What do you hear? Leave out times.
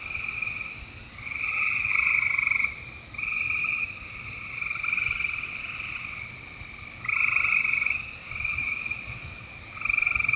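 A chorus of frogs calling.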